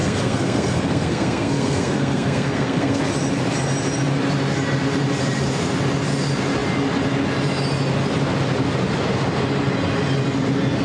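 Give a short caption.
Auto-rack freight cars rolling past on steel rails: a steady, loud noise of wheels on track, with brief faint high wheel squeals now and then.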